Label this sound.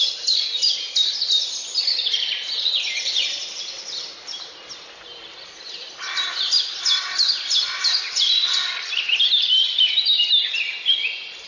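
bird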